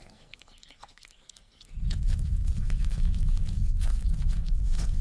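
Red kangaroo licking the inside of her pouch: soft wet clicks and smacks. A low rumble comes in about one and a half seconds in and stops just before the end.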